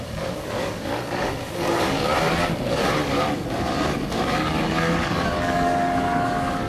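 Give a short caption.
Radio-controlled aerobatic model airplane's engine and propeller running overhead, the pitch rising and falling again and again as the plane throttles and swings through its manoeuvres.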